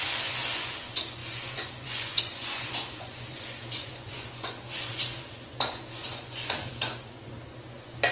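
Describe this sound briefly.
A metal spatula stirring and scraping a simmering curry in a metal wok, with repeated clicks and knocks against the pan.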